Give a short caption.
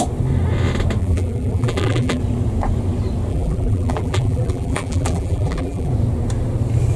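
Small plastic model-kit parts being handled and pressed into place on a plastic tank hull.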